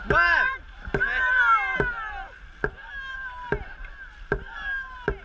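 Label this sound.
dragon boat drum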